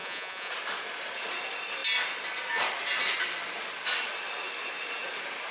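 Butchering at a market pork stall: steady background hiss with a few sharp metallic clinks and knocks, the loudest about one and a half seconds in and a cluster of lighter ones just after.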